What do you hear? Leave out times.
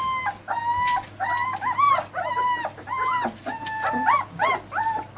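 German Shepherd puppies about three weeks old whining and crying in a long run of short, high-pitched, rising-and-falling calls, one close after another.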